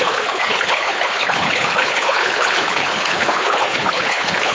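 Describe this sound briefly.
Shallow stream flowing over a sandy, rocky bed: a steady wash of running water.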